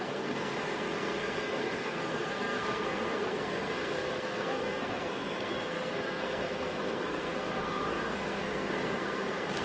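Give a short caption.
Street ambience.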